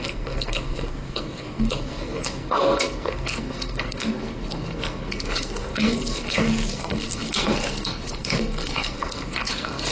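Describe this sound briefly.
Close-miked eating: a person chewing and biting into food, an irregular run of sharp clicks throughout.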